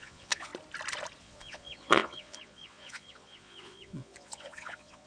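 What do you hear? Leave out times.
Hands digging and groping through soft wet mud in shallow water: irregular squelches, slaps and sloshes of mud and water, with short trickles as the mud is stirred.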